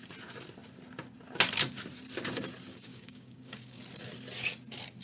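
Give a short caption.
Scissors cutting paper.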